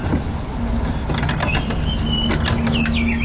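Steel chain and S-hook being hooked up by hand, giving a series of light metallic clicks and clinks.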